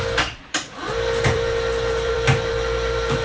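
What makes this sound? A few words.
chain hoist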